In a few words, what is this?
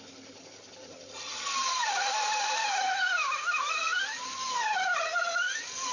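bandsaw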